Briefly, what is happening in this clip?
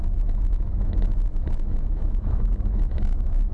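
Vehicle driving on a gravel road, heard from inside the cab: a loud, steady low rumble of engine and tyres with a constant crackle of gravel under the wheels.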